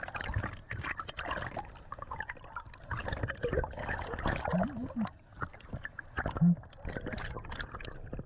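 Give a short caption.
Water sloshing, gurgling and splashing in irregular bursts, with many sharp splashes.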